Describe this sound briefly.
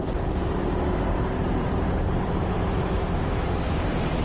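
Motorbike riding along a road in traffic: steady engine and road noise with a constant low wind rumble over the microphone.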